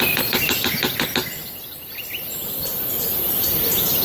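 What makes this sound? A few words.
bird ambience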